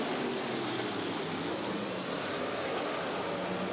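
A pack of IMCA stock cars' V8 engines running at racing speed around a dirt oval, several engine notes rising and falling over one another above a steady roar of the field.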